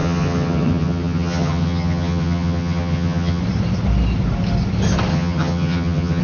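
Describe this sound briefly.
Car engines in street traffic.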